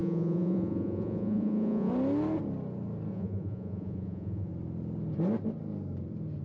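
Cammed, supercharged LT4 V8 of a C7 Corvette Z06, heard from inside the cabin, accelerating hard: its pitch climbs for about three seconds, drops sharply at an upshift, then settles to a steadier run. About five seconds in there is a brief sharp rise in pitch.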